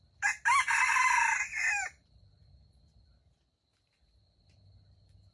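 A red junglefowl rooster crows once, about half a second in. The crow is short, lasting under two seconds.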